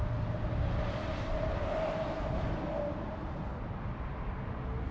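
A motor vehicle passing by: a steady low rumble with a faint humming tone that swells and then fades over the first three seconds.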